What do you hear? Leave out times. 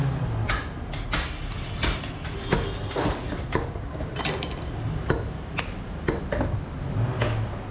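A butcher's cleaver repeatedly chopping beef on a wooden log block, with many sharp chops throughout.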